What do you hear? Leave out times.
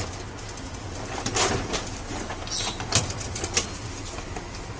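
Peach-faced lovebird giving a few short, scratchy calls and sharp clicks while a finger pokes at it through the cage bars, over a low steady hum.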